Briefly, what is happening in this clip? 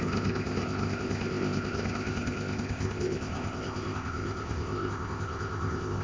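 Wood-Mizer hydraulic band sawmill's engine running steadily.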